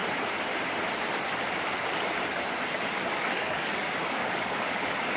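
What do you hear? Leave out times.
Shallow rocky stream rushing over stones: a steady wash of water noise.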